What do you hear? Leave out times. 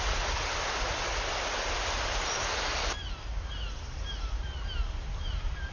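Outdoor ambience in three cut sections: first, birds chirping faintly over a low rumble.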